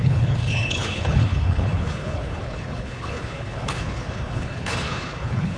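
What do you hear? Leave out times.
Badminton doubles rally.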